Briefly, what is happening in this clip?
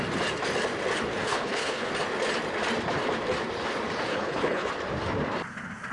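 Narrow-gauge steam locomotive working a train, its exhaust beating steadily.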